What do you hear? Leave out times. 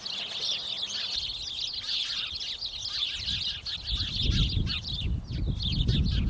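A flock of swallows chattering together in a bush.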